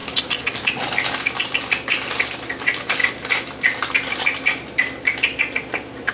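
Plastic toy packaging being worked open by hand, giving an irregular run of small crackles and clicks, several a second.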